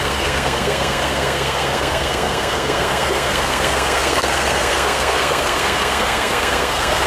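Small creek's water running steadily, an even hiss of flowing water with no breaks.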